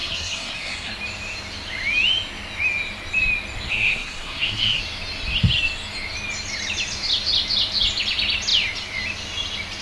Early in the morning birds are singing in the village of Ribaritsa. Recorded with a Zoom H6 with the X/Z microphone.
Ловеч, Бългaрия, 24 May 2021